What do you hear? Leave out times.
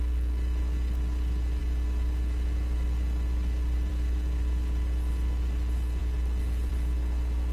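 Steady low electrical mains hum in the broadcast audio feed, with a few faint steady tones above it and nothing else.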